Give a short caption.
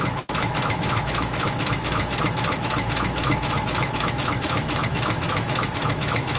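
Sewing machine stitching at a steady pace, the needle mechanism ticking in a fast, even rhythm as the edge of a fabric bookmark is sewn.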